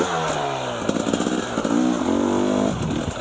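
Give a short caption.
Enduro motorcycle engine heard from the rider's seat.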